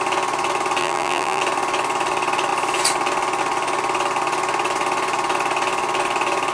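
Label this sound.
film projector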